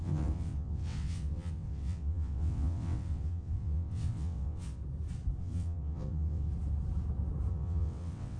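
Steady low rumble of a large car ferry's engines heard on board, with scattered light clicks and knocks of things being handled.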